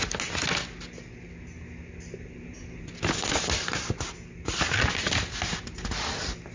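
Sheet of paper rustling and crinkling as it is handled and unfolded, in irregular spells at the start and again from about three to six seconds in.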